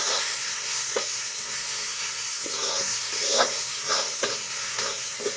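Amaranth greens, just added to onion and tomato in hot oil, sizzling in a kadhai while a metal spatula stirs and scrapes them around the pan in irregular strokes.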